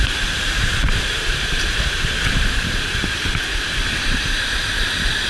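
Steady rush of a waterfall and white-water rapids, with low wind rumble on the microphone and a few short knocks, the loudest about half a second in.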